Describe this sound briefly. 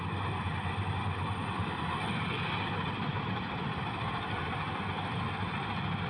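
Tracked rice combine harvester running steadily as it cuts through a standing rice crop, its engine and machinery giving an unbroken hum.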